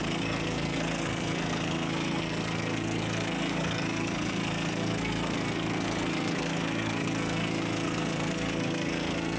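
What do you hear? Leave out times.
Outrigger boat's engine running steadily at cruising speed, with water rushing and splashing along the hull.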